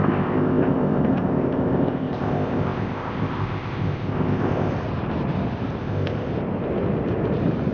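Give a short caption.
Steady rush of wind buffeting the microphone of a camera riding in a moving car.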